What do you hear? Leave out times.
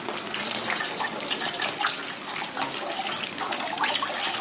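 Floured monkfish pieces deep-frying in a fryer of hot oil: a steady sizzle full of small crackles and sharp pops.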